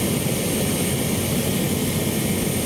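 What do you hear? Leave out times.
The engine and propeller of a single-engine propeller aircraft running with a steady drone in flight, heard from inside the cockpit.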